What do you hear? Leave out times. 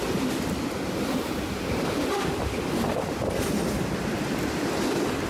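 Freight train passing below.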